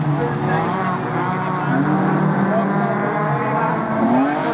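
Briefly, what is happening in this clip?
Several folkrace cars racing on a dirt track, their engines revving up and falling back again and again as they accelerate and lift through the corners.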